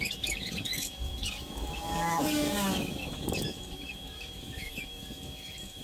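A short animal call about two seconds in, over a faint steady high-pitched hum.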